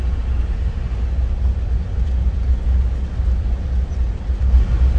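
Engine and road rumble heard inside the cab of an Isuzu Elf 4x4 campervan driving along a narrow road, steady and low-pitched.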